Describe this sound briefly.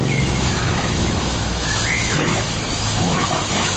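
Outdoor animal sounds over a steady low background.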